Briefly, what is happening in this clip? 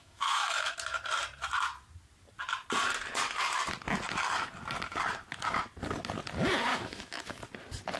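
Handling noise: rustling and crinkling in irregular bursts with scattered clicks and scrapes, as a handbag is handled close to the microphone.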